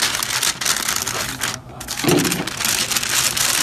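Parchment paper bag crinkling and rustling as it is folded shut by hand, with a short pause and a soft thump a little past the middle.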